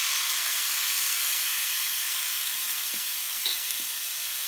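Soy sauce sizzling and steaming as it hits a hot non-stick frying pan, a steady hiss that slowly fades. A short beep and a few faint clicks come near the end.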